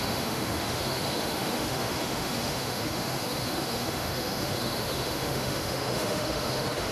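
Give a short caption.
Steady rushing machine noise of an FK/BFS-55/65/55-1400-TS three-layer co-extrusion blown film line running.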